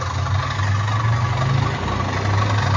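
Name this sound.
model train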